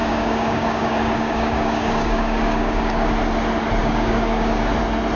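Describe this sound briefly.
Diesel engine of a British Rail Class 43 HST power car, an MTU V16, idling close by with a steady hum of several tones over a rumble.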